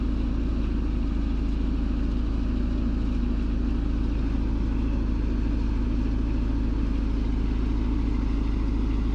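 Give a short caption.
Caterpillar D11 bulldozer's diesel engine running steadily under load as the dozer pushes dirt with its blade.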